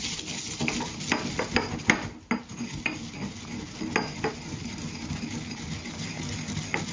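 Dry eggshells being crushed and ground with a pestle in a white stone mortar: a continuous gritty grinding, scattered with sharp crackles and clicks as the shell pieces break.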